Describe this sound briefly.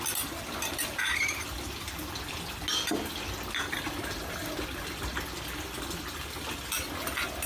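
A metal ladle clinking against small ceramic bowls and a stainless steel mixing bowl as ingredients are scooped and tipped in: irregular sharp clinks throughout, a couple of them ringing on briefly.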